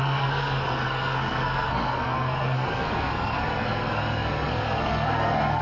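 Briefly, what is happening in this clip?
Street traffic with a motor vehicle engine running close by.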